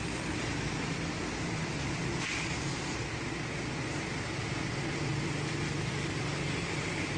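A flatbed tow truck's engine running steadily with a low rumble. One brief sharp click or squeak about two seconds in.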